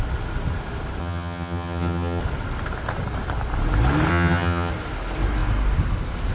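Car running with a steady low rumble, swelling about three and a half seconds in with a rise and fall in pitch and a hiss before settling back.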